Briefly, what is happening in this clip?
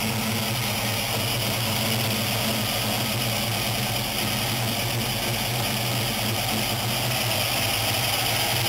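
Supercharged 350 small-block Chevy V8 with a 4-71 Roots blower running at idle, loud and steady.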